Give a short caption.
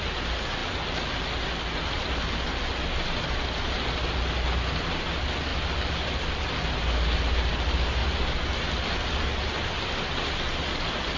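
Steady rainfall, a constant even hiss of falling rain.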